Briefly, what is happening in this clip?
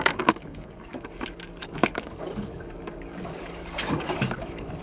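Scattered sharp knocks and clicks of squid bait being cut and handled on a plastic bait board aboard a boat, over a steady low hum and wind.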